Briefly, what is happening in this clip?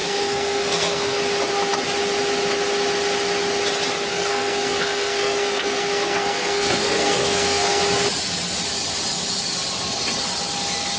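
Multi-spindle CNC beam drilling machine running: a 22 mm drill boring through a steel channel gives a steady, multi-toned machine whine.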